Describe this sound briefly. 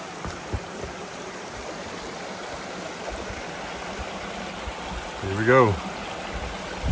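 A rocky mountain creek rushing, getting steadily louder, with low thuds through the later part.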